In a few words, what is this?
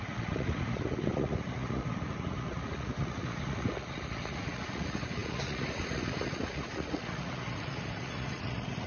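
SUV engine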